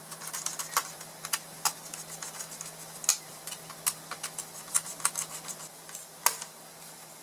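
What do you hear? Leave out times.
Irregular light clicks, ticks and small rattles of laptop internal parts being handled and pried loose by hand.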